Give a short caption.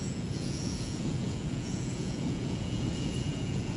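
Freight wagons of a loaded coal train rolling past: a steady low rumble of steel wheels on rail.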